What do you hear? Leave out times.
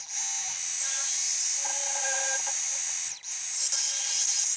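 Milling machine spindle running with a steady high whine as a twist drill bores through round chuck-key bar stock, the drills stepping up toward a 7/16 in hole.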